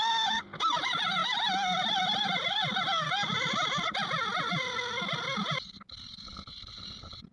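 Cordless rotary tool spinning a wire wheel against the cast-iron body of a Stanley No. 45 plane to scrub it clean, its motor whine wavering up and down in pitch as the wheel loads against the metal. About five and a half seconds in it drops suddenly to a quieter, steady high whine.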